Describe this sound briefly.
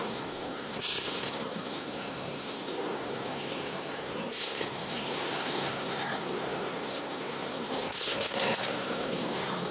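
Aerosol spray-paint can spraying a first coat of paint.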